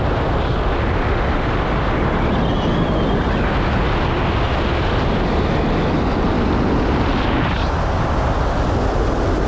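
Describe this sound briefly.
Steady road noise of a moving car: tyre roar and wind noise.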